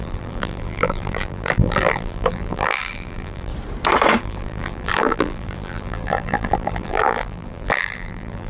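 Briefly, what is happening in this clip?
Steady high-pitched insect chorus of crickets, with irregular short taps, knocks and rustles scattered through it.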